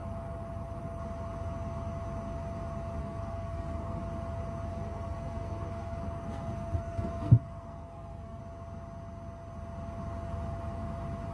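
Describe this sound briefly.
A vacuum cleaner runs with a steady hum, drawing a vacuum through the engine's oil filler to hold the oil in while the sump drain plug is out.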